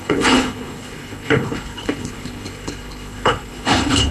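Flour poured from a small dish into a stand mixer's bowl: a brief soft rustle, followed by a few light clicks and taps of the dish against the bowl.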